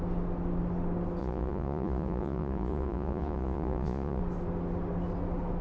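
Inside a JR West 103 series electric train motor car, a steady electrical hum at an unchanging pitch, with no rise or fall of traction-motor whine: the train is standing still or holding a steady state. A few faint ticks are heard.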